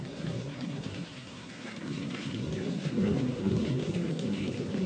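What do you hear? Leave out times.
Steady rain pattering.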